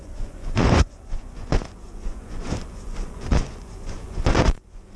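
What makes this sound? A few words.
camera mount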